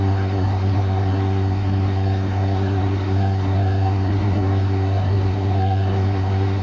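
Metcal HCT2-120 hot air rework station's air pump running steadily, blowing air through the handpiece in its stand to cool it after the heater has switched off: a low hum with a thin higher tone over a steady hiss of air.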